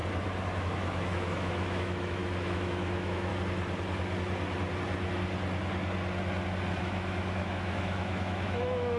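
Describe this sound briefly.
Maxxi Bimo X 2.0 rice combine harvester running steadily while harvesting: a constant low engine drone over the noise of the threshing machinery.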